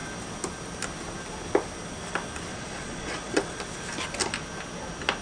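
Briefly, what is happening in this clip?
Light, scattered clicks and taps of hands working small parts on a motorcycle airbox while the air temperature sensor is being taken off.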